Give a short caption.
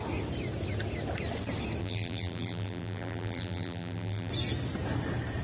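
Birds chirping and calling faintly in quick short notes over a very quiet marsh background.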